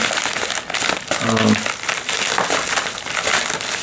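Plastic bubble mailer crinkling and rustling as it is handled and slit open with a folding knife, with many small sharp crackles throughout.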